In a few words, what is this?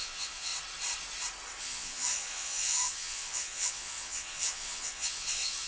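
airbrush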